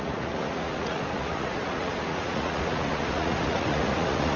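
Steady rushing noise of sea surf breaking on the beach, swelling slightly louder near the end.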